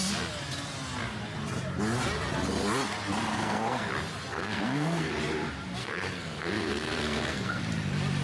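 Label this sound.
dirt bike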